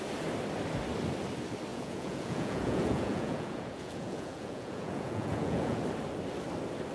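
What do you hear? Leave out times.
Ocean surf: waves rolling in one after another.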